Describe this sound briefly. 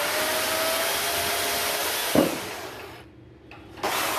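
Makita electric chainsaw running and cutting into a wooden log, its motor whine wavering under load.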